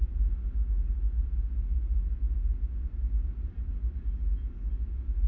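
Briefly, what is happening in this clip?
Steady low rumble of a car driving at highway speed, heard from inside the cabin through a dashboard-mounted camera: road, tyre and engine noise.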